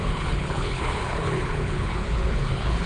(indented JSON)
{
  "title": "Nong'an St., Taipei City - In the corner of the street",
  "date": "2014-02-28 18:25:00",
  "description": "In the corner of the street, Traffic Sound, Walking in the street, Walking towards the west direction\nPlease turn up the volume a little\nBinaural recordings, Sony PCM D100 + Soundman OKM II",
  "latitude": "25.06",
  "longitude": "121.53",
  "timezone": "Asia/Taipei"
}